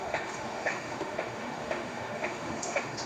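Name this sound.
ticking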